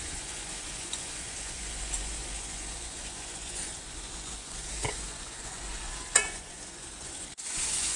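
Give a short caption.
Ensabi greens sizzling in a hot wok over fried garlic and anchovies, a steady frying hiss that slowly dies down as the leaves wilt.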